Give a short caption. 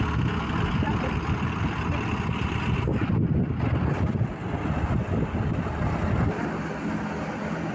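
Diesel engines of heavy earthmoving and road-building machinery running, the sound changing abruptly several times.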